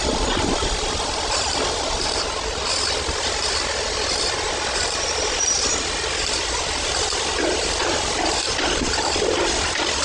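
Stick (arc) welding on a steel excavator track roller: the electrode's arc crackling and sizzling, with a steady low hum beneath and sharp irregular pops coming thicker in the second half.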